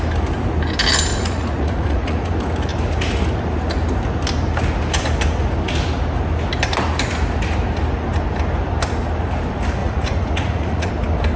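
Irregular light metallic clicks and taps of hand tools and bolts being handled, with no steady rhythm and a few louder clinks, over a steady low hum.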